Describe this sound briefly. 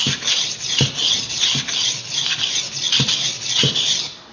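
Cheap soft-steel IKEA kitchen knife blade stroked rapidly back and forth on a wet, cheap hardware-store sharpening stone.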